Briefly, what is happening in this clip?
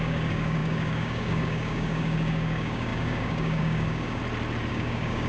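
Vehicle engine running steadily while the vehicle drives along.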